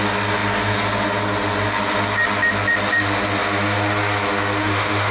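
Six-rotor agricultural spraying drone hovering low, its propellers giving a steady hum. Two runs of four short high beeps come through, the first about halfway in and the second near the end.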